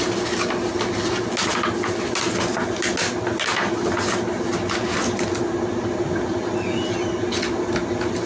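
Crinkling and rustling of a clear plastic box and paper packaging being handled as foam Nerf rocket darts are pulled out, with a cluster of sharp crackles and clicks between about one and a half and three and a half seconds in.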